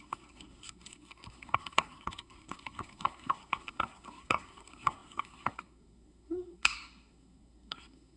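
Wooden stir stick clicking against the plastic sides and bottom of a tray compartment while stirring flour into vinegar, about two or three clicks a second. The clicking stops about five and a half seconds in, and a single louder tap follows about a second later.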